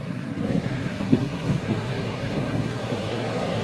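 Toyota FJ Cruiser's V6 engine running at low revs as it crawls up a rocky dirt trail, getting louder as it nears, with a few short knocks from the tyres and underside on the stones.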